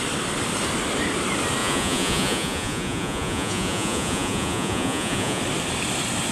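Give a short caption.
Large ocean waves breaking and washing up a beach: a steady rush of surf.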